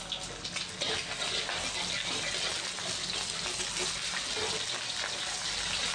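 An egg frying in hot oil in a wok, sizzling and crackling steadily, with a spatula scraping and knocking against the wok to free the egg where it sticks.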